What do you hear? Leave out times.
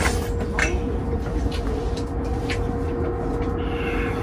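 People eating noodle soup from metal bowls with chopsticks.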